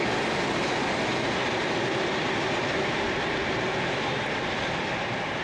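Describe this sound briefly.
Freight train hauled by a DB electric locomotive passing, with a steady rolling noise from the wagons on the rails.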